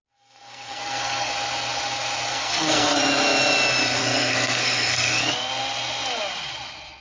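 Small electric paper shredder starting up with a motor hum and whine. It turns louder and harsher about two and a half seconds in as it shreds paper. Near the end the motor winds down, its whine falling in pitch before it stops.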